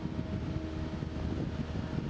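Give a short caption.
Compact loader's engine running steadily as it hauls a treetop along a highline rope.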